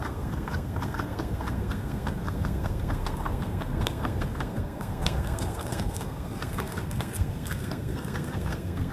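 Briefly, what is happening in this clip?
Guinea pig chewing a dry timothy hay snack close to the microphone: a quick, steady run of small crisp crunches.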